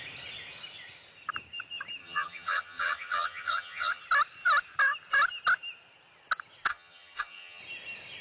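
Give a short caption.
Turkey calls.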